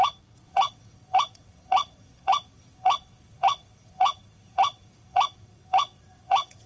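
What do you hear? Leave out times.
White-breasted waterhen calling.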